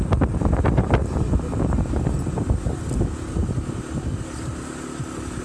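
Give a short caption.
Wind buffeting a phone's microphone: a loud, uneven rumble.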